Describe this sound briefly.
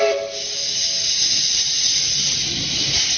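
Queensland Railways BB18¼ class steam locomotive 1079 moving off.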